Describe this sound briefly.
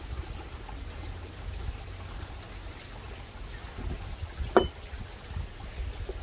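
Water trickling and splashing in a backyard fish tank, steady throughout.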